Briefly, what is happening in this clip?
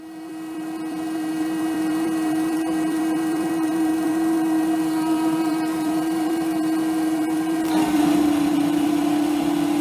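Electric motors driving a 3D-printed two-stage centrifugal compressor, spinning up and running at high speed.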